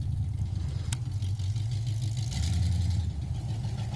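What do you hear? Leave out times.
The Chevy engine in a 1977 Buick LeSabre idling, with several brief revs of the throttle.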